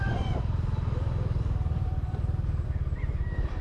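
Motorcycle engine running steadily while riding along a gravel road, a constant low rumble heard from the rider's seat.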